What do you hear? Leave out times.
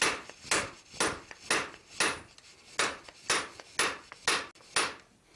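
Blacksmith's hand hammer striking a red-hot mild steel bar on an anvil with half-face blows at the anvil's edge, offsetting and drawing out the bar.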